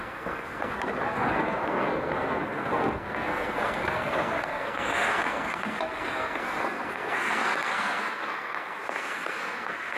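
Ice hockey skates scraping and carving across the ice, a continuous rough hiss, with many sharp clacks of sticks and puck scattered through it.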